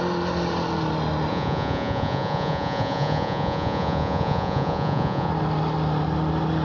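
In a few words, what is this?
truck engine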